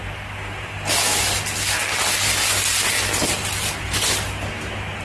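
Clear plastic wrapping rustling and crinkling as a small handbag is pulled out of it, in irregular bursts from about half a second in until about four seconds in. A steady low hum runs underneath.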